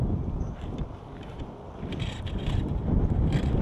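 Wind buffeting the microphone, a loud low rumble that eases for about a second partway through, with a few short clicks from a baitcasting reel being worked.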